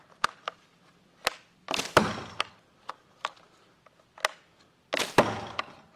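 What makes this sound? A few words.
slingshot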